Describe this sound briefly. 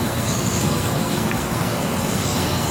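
Outdoor ambience: a steady background hum with short, high bird chirps scattered throughout and a faint steady high whine.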